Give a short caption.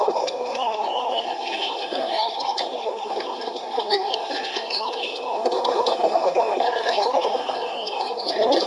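A flock of helmeted guineafowl calling.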